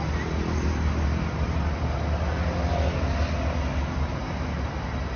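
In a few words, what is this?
traffic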